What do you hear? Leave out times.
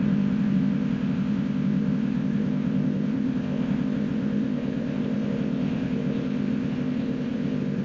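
Yamaha T-MAX 530 maxi-scooter's parallel-twin engine pulling hard under full-throttle acceleration from about 90 to 165 km/h, its note holding steady and rising only slowly in pitch as the automatic belt transmission keeps the revs high.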